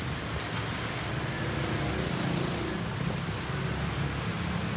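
Steady low rumble of road traffic passing on a busy city street. A short, thin, high-pitched squeal comes about four seconds in.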